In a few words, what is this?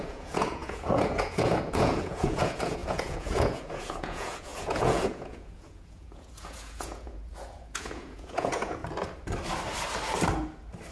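spray can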